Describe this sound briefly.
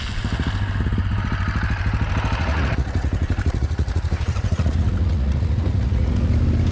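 Off-road motorcycle engine running under way on a rough dirt track, heard from on board, steady with small rises and falls of the throttle.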